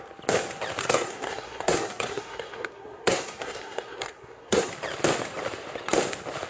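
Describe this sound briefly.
Lesli Brutus firework battery firing.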